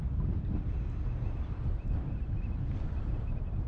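Wind buffeting the camera microphone: a steady, uneven low rumble over choppy water.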